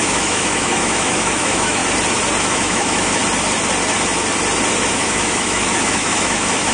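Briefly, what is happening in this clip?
Tractor-PTO-driven chaff cutter running at speed: a loud, steady rushing of its spinning cutter wheel and blower over the tractor engine's low hum.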